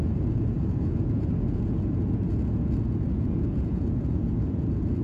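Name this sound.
airliner engine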